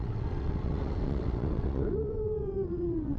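Yamaha WR250X single-cylinder motorcycle engine running at a steady cruise, with wind rushing over the helmet camera. About two seconds in, a drawn-out high tone sounds over it and falls slowly in pitch for about a second.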